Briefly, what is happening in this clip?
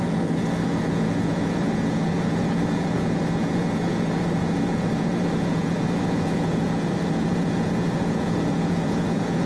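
Cabin noise of a Boeing 767-300ER in its climb after takeoff, heard beside the wing engine: the twin turbofans at climb power give a steady low drone with a few steady higher tones above it.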